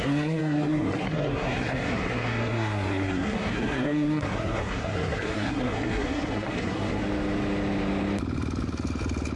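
Off-road vehicle engines running under throttle over sand, the engine pitch rising and falling with acceleration and then holding steady. The engine sound changes abruptly twice.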